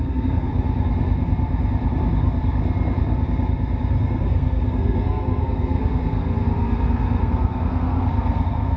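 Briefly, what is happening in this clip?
ATV engine running, revving up several times with rising pitch.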